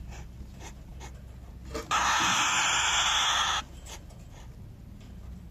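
A pin-feathered cockatiel chick giving one long, harsh hiss of about a second and a half, starting about two seconds in. This is the defensive hiss a nestling makes at an intruder. Faint short breathy sounds come before and after it.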